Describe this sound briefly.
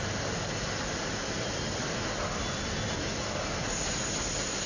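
Steady machine noise of an insert-molding cell with a pneumatic robot.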